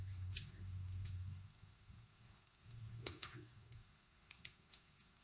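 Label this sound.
plastic parts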